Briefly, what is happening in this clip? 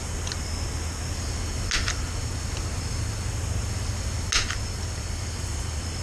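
Aviation snips cutting hexagonal grille mesh.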